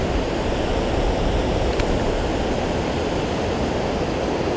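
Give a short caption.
Steady rushing of water pouring over a low spillway dam, a loud, even roar of falling water.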